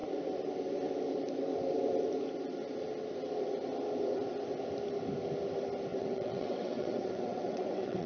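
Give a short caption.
A North American B-25 Mitchell's two Wright R-2600 radial piston engines drone steadily as the bomber comes straight in on approach with gear down. A broad rushing noise lies over the engine note.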